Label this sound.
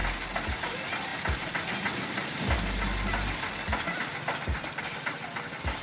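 sugarcane crusher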